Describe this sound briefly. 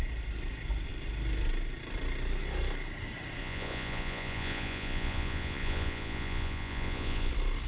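Kawasaki KLX dirt bike's single-cylinder four-stroke engine running along a trail, heard from on the bike, its note rising and falling as the throttle opens and closes.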